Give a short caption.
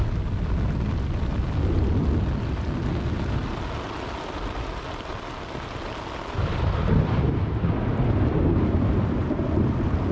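Steady rain with thunder.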